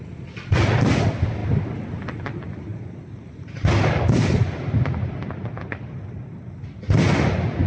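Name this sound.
fireworks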